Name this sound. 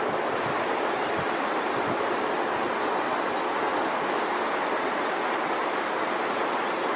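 ambience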